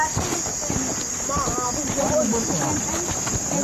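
A steady, high chorus of crickets, with footsteps on the ground and scattered brief voices from people walking.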